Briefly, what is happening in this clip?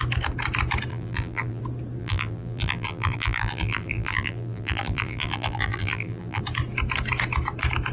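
Steady fast typing on a Keychron K3 75% low-profile keyboard fitted with Keychron low-profile optical brown tactile switches, its case modded with tape and foam: a dense stream of key clicks, broken by a few short pauses.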